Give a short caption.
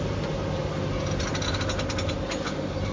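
John Deere tractor working under load, pulling a Sumo Trio subsoiling cultivator whose legs, discs and packer roller break up very compact ground.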